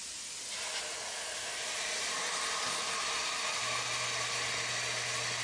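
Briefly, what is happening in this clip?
La Marzocco Linea Mini espresso machine.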